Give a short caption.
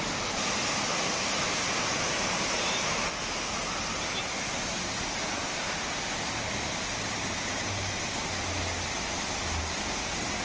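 Small mountain waterfall splashing down over rocks into a pool.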